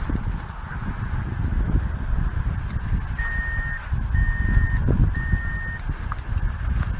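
Wind buffeting the microphone in gusts, with three short, identical high beeps about a second apart near the middle.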